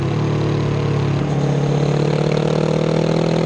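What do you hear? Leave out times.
2022 Honda CB500X motorcycle's 471 cc parallel-twin engine and exhaust running under way, its pitch slowly rising and falling.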